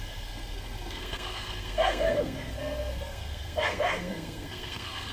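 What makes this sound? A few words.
dog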